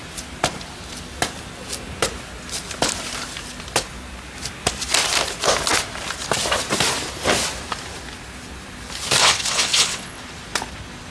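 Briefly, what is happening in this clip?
Paper rustling as thread-bound books are handled and their pages turned, with many scattered light knocks and taps as books are picked up and set down.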